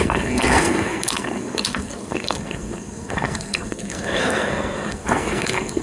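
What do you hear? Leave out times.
A person eating rice and curry by hand, close to the microphone: chewing with frequent wet mouth clicks and smacks, mixed with fingers mashing rice on a steel plate.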